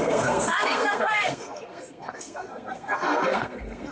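Several people chattering and talking over one another, with one voice standing out about a second in.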